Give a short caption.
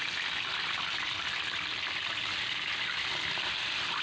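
Chicken pieces deep-frying in hot oil in a metal pan: a steady sizzle with fine crackling.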